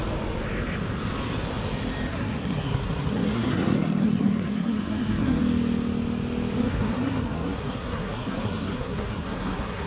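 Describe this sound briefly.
Motor scooter riding through city traffic: its small engine running steadily under road noise and passing cars and motorbikes.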